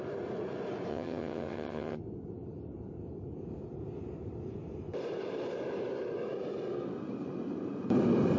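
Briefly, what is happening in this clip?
Propane burner of a foundry melting furnace firing with a steady rushing noise.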